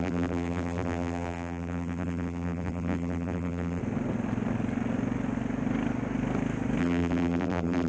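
Dirt bike engine running under way, heard on board the bike, easing off about one and a half seconds in and pulling harder again about six and a half seconds in.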